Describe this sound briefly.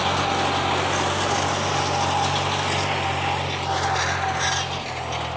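Tractor diesel engine running steadily under load while ploughing dry soil.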